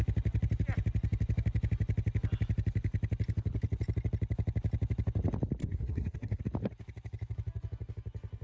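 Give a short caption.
A small engine idling with a steady, rapid pulse throughout.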